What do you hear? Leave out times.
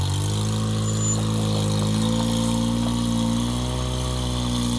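Rock crawler buggy's engine revving up and down in repeated swings of pitch as it climbs over rock ledges, with a few abrupt breaks in the sound.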